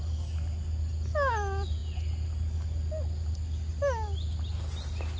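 Macaque calls: a short call falling in pitch about one and a half seconds in, a faint brief one near three seconds, and another short falling call near four seconds, over a steady low hum.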